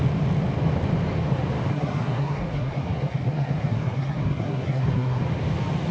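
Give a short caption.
Cummins ISL9 inline-six diesel of a NABI 40-foot transit bus heard from inside the bus, running steadily.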